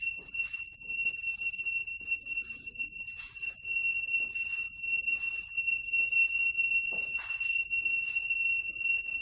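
A 5-volt piezo buzzer driven by an Arduino sounds one unbroken high-pitched tone. It signals that the RCWL-0516 microwave radar sensor is detecting movement.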